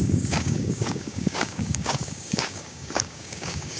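Footsteps crunching on a dirt and gravel path, about two steps a second, from a person walking with a handheld camera.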